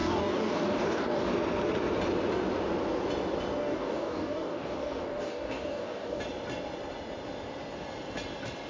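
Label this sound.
passenger train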